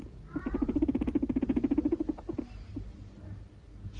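Guinea pig purring while stroked under the chin: a rapid low pulsing, about fourteen pulses a second, that starts about half a second in with a short rising squeak and lasts nearly two seconds. A low purr like this during petting is the sign of a relaxed, contented guinea pig.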